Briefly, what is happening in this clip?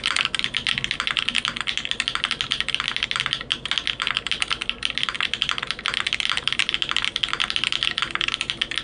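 Continuous typing on a Nemui65 mechanical keyboard: Haimu x Geon HG Black linear switches, lubed with 205g0 and filmed, with 67 g springs, on a 1.5 mm aluminium plate with no foam, under ABS keycaps. A dense, even stream of keystrokes with no pauses.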